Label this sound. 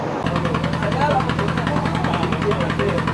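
hum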